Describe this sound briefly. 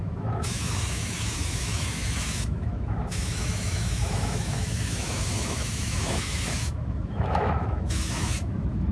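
Compressed-air spray gun spraying hyper-chrome (mirror chrome) paint.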